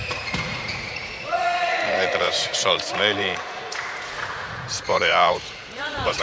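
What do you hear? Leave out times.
Badminton play in a sports hall: a series of sharp racket-on-shuttlecock hits and squeaks of shoes on the court floor, with voices echoing in the background.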